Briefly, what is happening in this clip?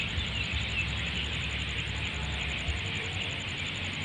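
Night-time insects chirping densely.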